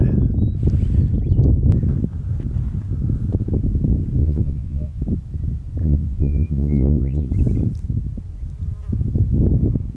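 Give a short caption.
Wind buffeting the microphone outdoors: a gusty low rumble that swells and dips throughout.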